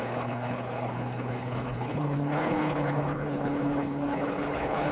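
Renault 5 GT Turbo rally car's turbocharged four-cylinder engine, heard from inside the cabin, running hard at speed; about two seconds in its note jumps up in pitch and holds higher.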